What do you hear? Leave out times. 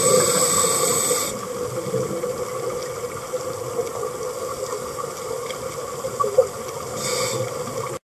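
Scuba diver breathing through a regulator underwater.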